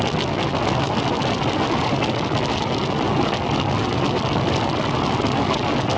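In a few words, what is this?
motorboat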